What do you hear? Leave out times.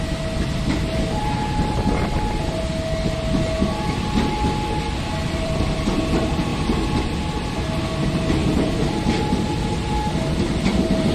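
A passenger train passing close by, its wheels rumbling on the rails.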